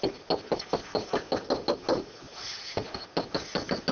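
A stylus tapping out short dashes on a tablet screen: two quick runs of light clicks, about five or six a second, with a pause of under a second near the middle.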